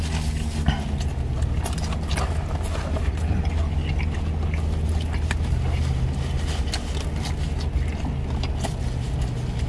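A man chewing a mouthful of burger close to the microphone, with scattered small clicks, over a steady low hum.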